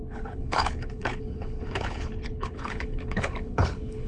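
Hot Wheels cars in plastic blister cards being handled and set down in a cardboard case: a string of light, irregular clicks and rustles, with two louder clacks, one under a second in and one near the end.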